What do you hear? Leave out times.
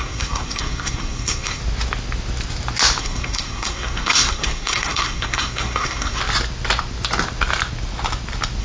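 Clear plastic parts bag and packaging crinkling and rustling as they are handled and opened, with scattered small crackles and clicks.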